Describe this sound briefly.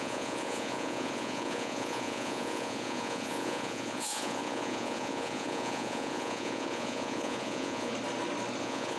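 Metal lathe cutting, the tool chattering against the spinning metal workpiece: a harsh, steady cut with several held tones, the sign of tool vibration that leaves a poor finish.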